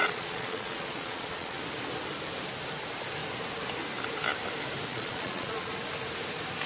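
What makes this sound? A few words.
insects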